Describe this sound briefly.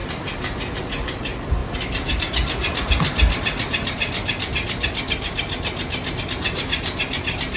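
Motorised floppy fish cat toy flapping on a tile floor, making a steady, rapid, faint ticking.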